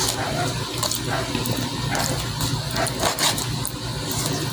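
Kitchen knife slicing chicken liver on a plastic cutting board: a few irregular taps of the blade against the board, over a steady low hum.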